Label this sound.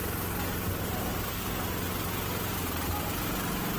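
mud motor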